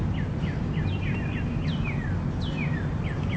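Outdoor birdsong: one or more birds give rapid, short chirps that sweep downward in pitch, several a second, over a steady low rumble of background noise.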